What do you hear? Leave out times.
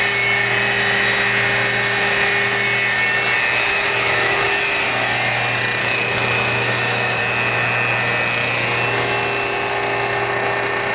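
Large industrial machinery running steadily: a continuous loud hum with a high whine and several steady tones.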